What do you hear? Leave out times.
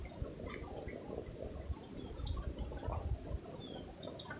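Insects droning steadily in a high, even tone.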